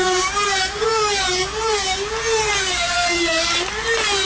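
Small handheld electric power tool whining, its pitch rising and falling every half second or so.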